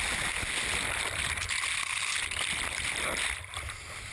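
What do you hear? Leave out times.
Whitewater rushing past a kayaker's helmet camera, a steady rush that slowly grows.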